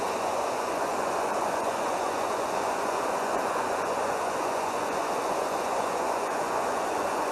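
Water pouring over a low dam's spillway, a steady rushing that does not change.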